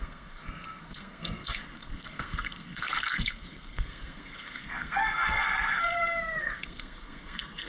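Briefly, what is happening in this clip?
Water sloshing and dripping as fish are handled and cleaned in a plastic basin of water, with scattered wet clicks and splashes.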